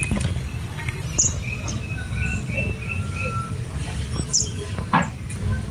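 Small birds chirping with short repeated calls, including two brief high chirps, over a steady low rumble, with a faint click about four and a half seconds in.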